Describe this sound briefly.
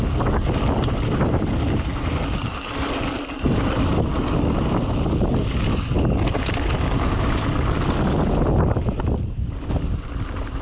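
Wind buffeting the microphone, mixed with tyre and bike noise from a mountain e-bike riding a trail.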